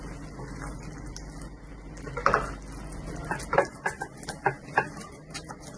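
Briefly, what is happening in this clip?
Silicone spatula stirring and mashing thick cooked cornmeal dough in a frying pan.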